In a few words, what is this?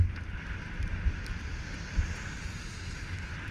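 skis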